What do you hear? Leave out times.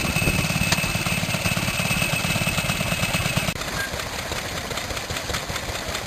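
Vintage stationary engines running with a steady rapid knocking beat. First comes a small engine-driven generator set with a strong low hum and a steady high whine.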